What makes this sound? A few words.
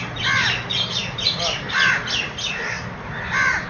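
crow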